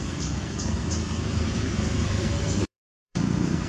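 Steady outdoor background noise with a low rumble and a few faint ticks, cut off by a half-second dropout to silence about three seconds in before it resumes.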